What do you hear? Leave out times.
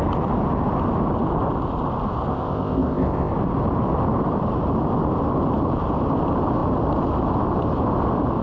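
Airflow rushing over the skydiver's body-mounted camera microphone while descending under an open parachute canopy, a loud, steady wind rumble.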